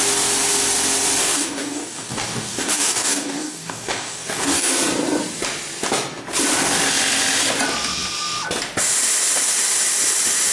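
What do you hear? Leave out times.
Semi-automated industrial sewing line for mop fringes running in cycles.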